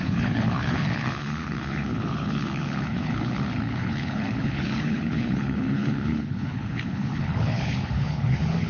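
A pack of race quads launching off the start line together and accelerating hard past the fence, their engines running loud in one continuous mass of engine noise with some rising revs in it.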